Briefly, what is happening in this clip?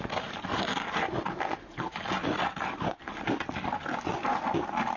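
Frozen passion fruit ice cracking and crunching in a dense run of sharp cracks, as a slab is pried loose from a plastic tray with a gloved hand and ice is chewed.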